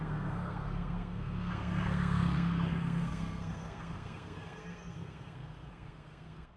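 A motor vehicle's engine running close by, a steady low hum that grows louder to a peak about two seconds in, then fades away. Quieter street noise remains near the end.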